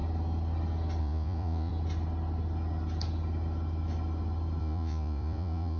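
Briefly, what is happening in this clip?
A steady low hum at an even level.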